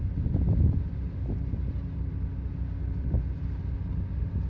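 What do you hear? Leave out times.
A ship's engine running steadily, a low even drone.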